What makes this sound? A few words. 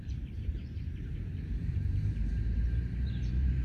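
birds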